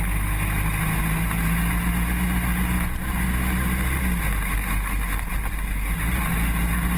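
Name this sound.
motorcycle engine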